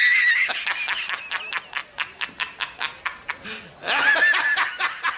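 A person laughing: a quick run of breathy snickers, about five a second, with a higher-pitched laugh about four seconds in.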